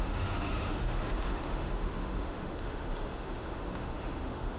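Light clicking at a computer, from a mouse and keys: a quick cluster of four clicks about a second in, then a few single clicks, over a low steady room hum.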